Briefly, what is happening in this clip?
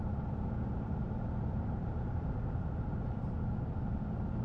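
Road and engine noise inside a moving vehicle's cabin at highway speed: a steady low drone with a faint hum.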